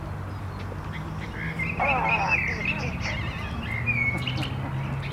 Parkstraße, Bad Berka, Deutschland - A blackbird in Spring 2021
A binaural recording. Headphones recommended for best listening experience.
At a Klinikum where a blackbird was taped in its full acoustic element.
Recording technology: Soundman OKM, Zoom F4.
Thüringen, Deutschland